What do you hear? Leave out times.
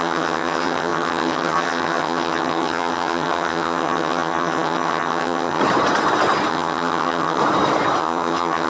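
A 15-inch-gauge steam-hauled train running along the line, heard close alongside a moving carriage: a steady rumble and clatter of wheels on rail that does not change much throughout.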